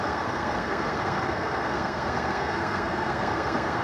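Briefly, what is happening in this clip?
Propane burner's blue flame burning with a steady, even rushing noise as it heats a paper cup of water close to the boil.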